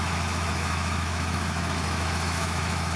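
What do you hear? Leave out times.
Heavy earthmoving machine's diesel engine running steadily.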